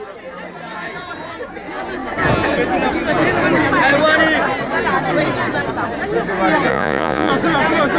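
A crowd of many people talking and calling out at once, with no single voice standing out. It is quieter at first and grows louder about two seconds in.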